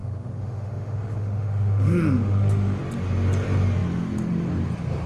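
A motor vehicle passing by, its noise swelling and fading over about three seconds, over a steady low electrical hum. A short hummed vocal sound comes about one and a half seconds in.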